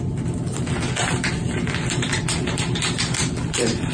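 Plastic candy pouch crinkling as it is handled and pulled at its tear tab: irregular sharp crackles over a low steady hum.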